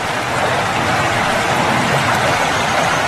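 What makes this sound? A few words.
running water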